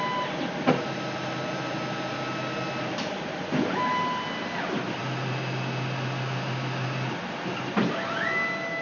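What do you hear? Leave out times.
Motors of a laboratory robot system making short moves: a steady machine hum with repeated whines that rise in pitch, hold briefly and fall back, several times. A few sharp clicks come in.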